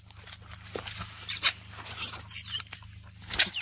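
Young macaques giving several short, high-pitched squeaky calls that slide downward in pitch.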